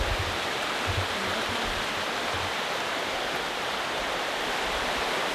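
Rocky mountain stream rushing over rapids: a steady, even rush of water.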